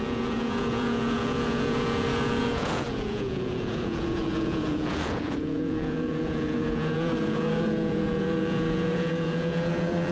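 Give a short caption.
Snowmobile engine running at speed under the rider, its pitch following the throttle.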